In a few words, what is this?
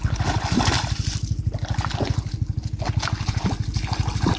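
fish splashing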